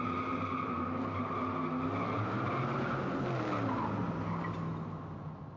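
Car tires squealing in a burnout with the engine revving, the revs rising and falling in the middle. It cuts off abruptly near the end, leaving quieter outdoor rumble.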